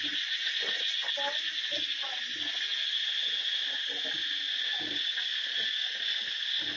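Insects buzzing steadily in two high bands, pulsing faster for a moment between about a half and one and a half seconds in. Scattered short low sounds come and go underneath.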